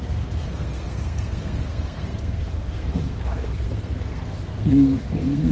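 A steady low hum, with a brief murmured voice near the end.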